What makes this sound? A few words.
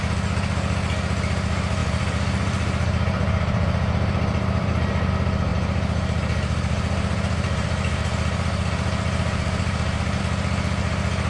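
lawn mower engine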